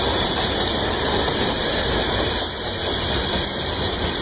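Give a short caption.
Train cars rolling past close by: steady rumble and clatter of steel wheels on the rails, with a high-pitched wheel squeal running through it.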